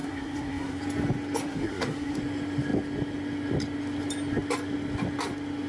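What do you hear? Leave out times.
Electric forge blower running with a steady hum, overlaid with scattered sharp clinks and knocks of hot iron being worked with tongs and hammer.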